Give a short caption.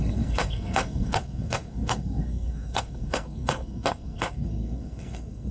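Large knife chopping into the base of a fresh green bamboo stem.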